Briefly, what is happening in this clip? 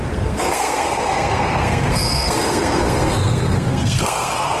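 Squash rally.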